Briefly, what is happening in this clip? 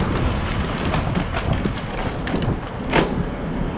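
Steady rushing and rolling noise of a ride through an alley, with wind on the microphone.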